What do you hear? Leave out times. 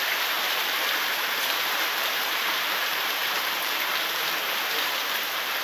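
Heavy tropical downpour: a steady hiss of rain pouring onto wet pavement.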